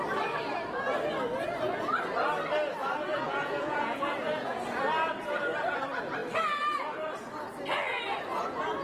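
Crowd of people talking at once, many overlapping voices, with one louder voice calling out about six and a half seconds in.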